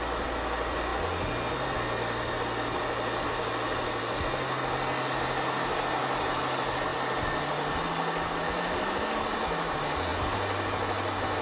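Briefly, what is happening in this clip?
Used bench grinder running at speed, a steady motor and wheel whir with a low hum underneath that shifts up and down in pitch. Its grinding wheel and wire wheel are both out of balance and make the grinder and its table shake; the bare shaft runs true.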